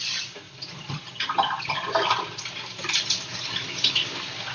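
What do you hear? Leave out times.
Water being poured off a pot of cooked noodles into a sink, faintly splashing and dripping, with a few small knocks of the pot.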